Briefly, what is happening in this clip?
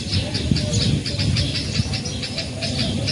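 Outdoor birdsong: low, wavering cooing or hooting calls repeat through a steady, rapid high-pitched chirring, over a low rumble.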